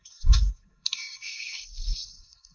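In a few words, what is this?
mouse clicks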